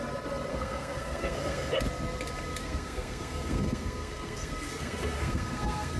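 Busy street-stall background noise: a steady low rumble with a faint high hum, broken by a few sharp clinks and knocks as steel bowls and utensils are handled on a steel counter.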